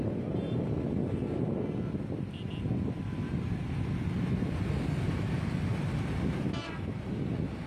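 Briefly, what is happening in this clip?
Small motorcycle engines running steadily at riding speed along a road, mixed with road and wind noise.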